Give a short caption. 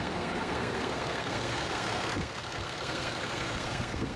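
6.7L Cummins turbodiesel idling with a steady diesel clatter, "just chattering away", while it turns a new serpentine belt and a high-output alternator under electrical load, with no belt slapping heard.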